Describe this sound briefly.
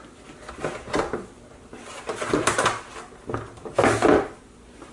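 PVC elbow pipe fittings handled and set against a plastic cooler lid.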